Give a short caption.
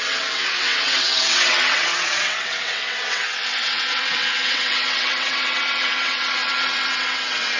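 Cors-Air Black Devil paramotor, a single-cylinder two-stroke engine driving a propeller, running steadily as the powered paraglider flies.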